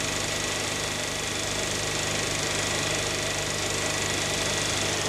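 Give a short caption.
Steady hiss with a low hum and a thin high steady tone, growing slowly a little louder, with no distinct sounds: the background noise of an old recording under silent film footage.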